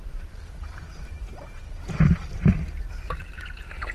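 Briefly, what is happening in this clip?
Water lapping against a boat's hull with a low wind rumble on the microphone.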